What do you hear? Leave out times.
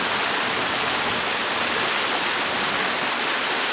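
Steady rushing of a mountain stream.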